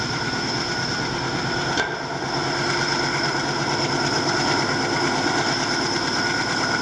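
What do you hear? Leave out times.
Twin ALCO WDG-3A diesel-electric locomotives working hard on full notch up a gradient, their 16-cylinder ALCO 251 engines giving a loud, steady drone.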